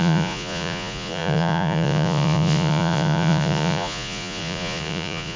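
A low voice humming: a short, slightly wavering note, then one long steady note held for about two and a half seconds.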